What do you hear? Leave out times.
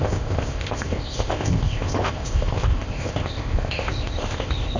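Footsteps of several people walking on a paved sidewalk: irregular taps and scuffs over a low rumble.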